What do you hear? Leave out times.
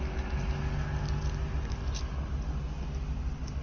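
A car driving, heard from inside: a steady low rumble of engine and road noise with an even engine hum, and a couple of brief clicks.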